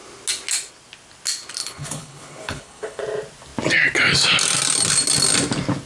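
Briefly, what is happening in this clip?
Socket ratchet clicking in several bursts as bolts are backed out of a car's condenser fan mounting bracket, with the clink of steel tools between the bursts.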